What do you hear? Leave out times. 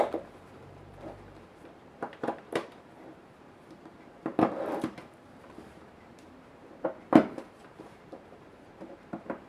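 Hands working at a laptop's plastic display bezel: scattered light clicks and taps of plastic.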